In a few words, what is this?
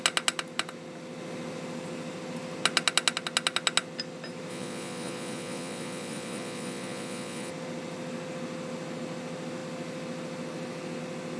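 machine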